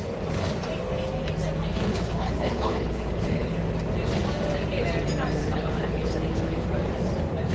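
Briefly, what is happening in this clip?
Cabin noise inside a moving Arriva bus: the diesel engine and road rumble drone steadily.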